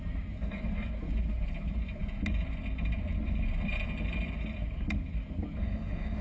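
Wind rumbling on a boat-mounted camera's microphone over choppy river water, with two sharp knocks, about two and a half and five seconds in.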